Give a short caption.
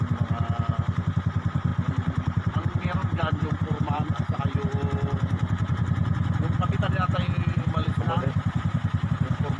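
Motorcycle engine idling steadily, with voices talking over it at times.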